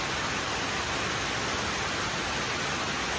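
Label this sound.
dam water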